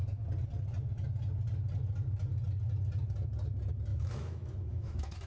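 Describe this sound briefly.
Ford F100 pickup's engine running loud and unmuffled through open headers, with a few swells in level as it is revved, while the truck creeps forward under its own power.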